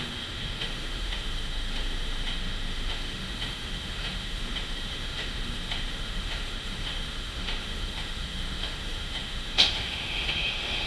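Pendulum wall clock ticking steadily, a little under two ticks a second, with one sharper click near the end.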